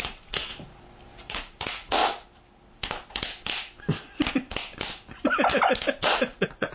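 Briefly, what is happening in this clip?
Hands slapping: fists pounded into open palms for rounds of rock-paper-scissors, a run of sharp smacks.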